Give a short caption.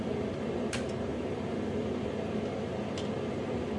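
A steady mechanical hum fills the room throughout. Half a dozen short, light metallic clicks come and go over it as hands work on a small engine sitting in a minibike frame.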